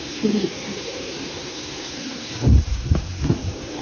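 Steady hissing from a kadhai of curry simmering on the stove. About two-thirds of the way in come a few dull knocks.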